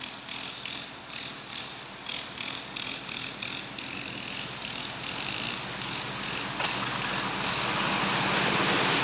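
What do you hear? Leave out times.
MÁV class M41 (418) diesel locomotive hauling passenger coaches, approaching and drawing level.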